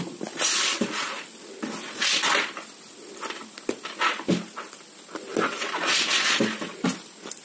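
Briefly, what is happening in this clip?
A felt cloth book with Velcro-backed pieces being handled: bursts of rustling and brushing felt with a few short scratchy rips.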